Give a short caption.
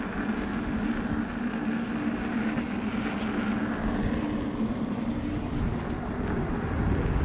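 Wind rushing over the microphone of a moving rider, with a steady low hum running under it.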